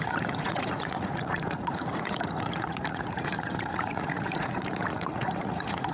Differdange, Luxembourg - Hole in a wall
A small hole in a stone wall is spitting water. This makes a strange noise. I plugged the hole with rotten wood. Water is finding a new way inside the stone.
28 March 2016, 11:25